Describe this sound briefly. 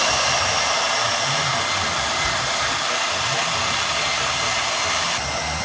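Electric motor running steadily with a high whine.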